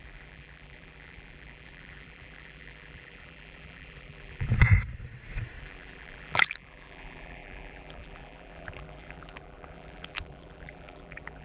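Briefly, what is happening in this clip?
Rushing river water below a dam, heard muffled through an action camera's waterproof housing as a steady rush.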